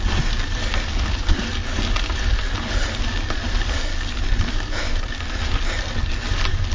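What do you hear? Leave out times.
Mountain bike tyres crackling over a loose dirt and gravel track, with steady wind rumble on the microphone and scattered knocks as the bike goes over bumps.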